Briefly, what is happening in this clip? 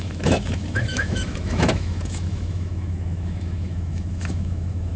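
Chrysler Grand Voyager's engine running with a steady low hum heard inside the cabin. Scattered clicks and knocks sound over it.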